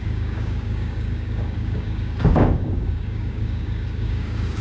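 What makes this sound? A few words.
tractor engine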